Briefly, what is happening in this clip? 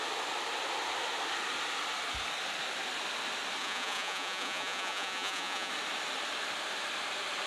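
Water of a small waterfall cascading over stepped rock ledges: a steady, even rush and splash.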